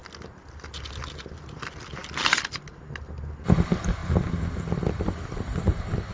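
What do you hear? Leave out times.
A propane barbecue grill burning off grease: crackling over a steady low rush.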